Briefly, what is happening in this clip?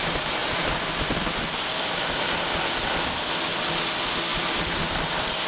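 Angle grinder with a hole-cutting bit boring into a black stone slab, water poured on the cut to cool it: a loud, steady grinding noise.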